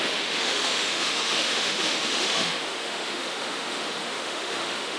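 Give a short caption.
Shallow creek water rushing in a sheet over flat rock: a steady wash.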